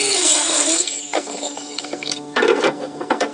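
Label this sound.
power saw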